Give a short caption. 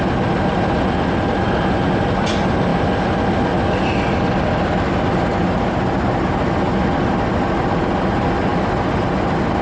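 GE CC206 diesel-electric locomotive running past with its train of coaches: a steady diesel engine drone over the rumble of wheels on rail.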